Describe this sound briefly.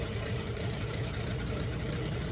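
Curtiss SB2C Helldiver's Wright R-2600 twin-row radial engine catching on a cold start and running up to a rough, uneven idle.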